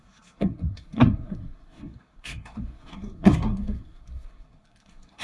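Hands working on a mini ATV's wiring and frame: irregular knocks and clunks of parts and wires being moved, about one a second, with a brief sharp scrape near the end.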